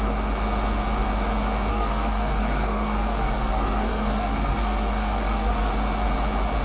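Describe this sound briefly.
Steady background hum and hiss with a low drone and a faint constant tone, unchanging throughout.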